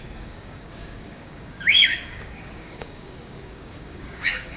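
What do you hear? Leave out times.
Cockatiel whistling and chirping: short warbling phrases with pauses between them.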